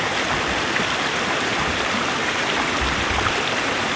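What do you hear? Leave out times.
Steady rushing of running water.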